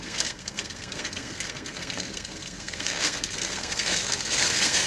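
Rain falling in a tornadic thunderstorm, a dense hiss of drops striking close by, growing louder about three seconds in.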